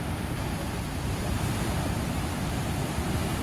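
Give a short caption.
Steady roar of heavy ocean surf, waves breaking and washing over rocks, with wind buffeting the microphone.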